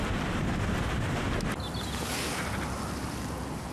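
Wind buffeting the microphone with a low rumble over choppy lake water, dropping abruptly about halfway through to a quieter, steady wind hiss.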